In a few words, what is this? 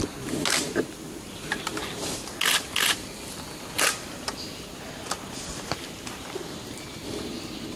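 clicks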